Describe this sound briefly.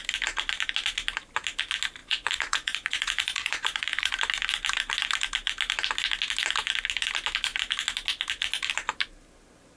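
Rapid typing on an Orion v2.5 custom mechanical keyboard with a top-mounted aluminium plate, hand-lubed Opblack switches and GMK keycaps: a fast, dense run of keystrokes.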